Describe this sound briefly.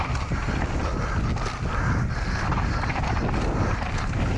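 Mountain bike riding down a dirt trail: tyres rumbling over the ground with constant clicks and rattles from the chain and frame over bumps, and wind rushing over the microphone.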